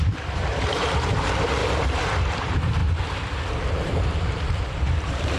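Wind buffeting the microphone over sea-water noise around a small fishing boat: a steady low rumble under a broad hiss.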